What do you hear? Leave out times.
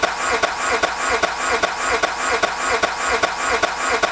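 Car engine cranking over on the starter without catching, an even, unbroken rhythm of compression pulses that never rises into running.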